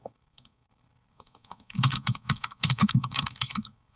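Computer keyboard typing: a quick run of faint keystrokes starting about one and a half seconds in.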